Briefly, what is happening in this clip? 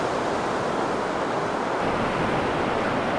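Ocean surf breaking and washing up a sandy beach, a steady rush of noise.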